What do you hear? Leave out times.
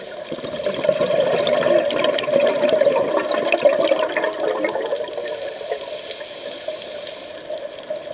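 Scuba diver breathing through a regulator underwater: a quieter hissing inhale.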